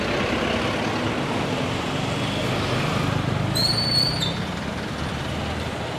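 Street traffic of cars, jeepneys and motorcycle tricycles passing close by, a steady mix of engines running and tyre noise. A short high-pitched squeal cuts through about four seconds in.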